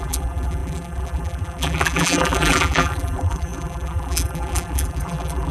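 Small-parts handling on an opened smartphone: a short scraping clatter of metal tweezers and fingertips on the board and its parts about two seconds in, ending in a sharp click, then a few light ticks. A low steady hum sits underneath.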